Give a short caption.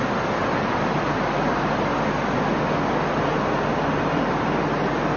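Steady outdoor background noise, an even hiss with no distinct events, with a few faint short high chirps scattered through it.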